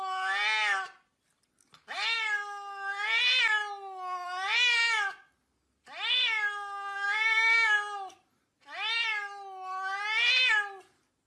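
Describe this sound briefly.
A domestic cat meowing in long, warbling, complaining meows, four of them with short pauses between, while it is being petted on the head.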